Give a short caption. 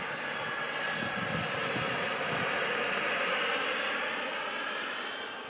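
Radio-controlled scale Lama helicopter in flight: a steady whine from its engine and rotors.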